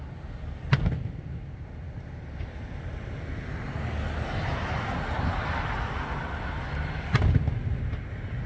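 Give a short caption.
Aerial fireworks shells bursting at intervals: about five sharp booms spread through the stretch, over a continuous rumble and hiss that swells and fades several times.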